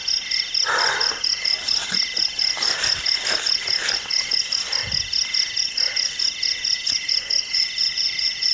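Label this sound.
crickets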